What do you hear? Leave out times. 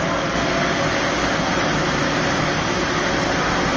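PP baler twine extrusion and winding line running: godet rollers, drive motors and winders make a steady, even machine noise with a faint steady hum running through it.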